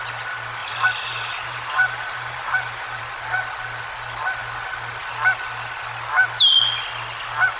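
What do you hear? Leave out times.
Wild birds calling around the nest.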